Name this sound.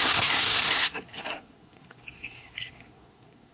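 sanding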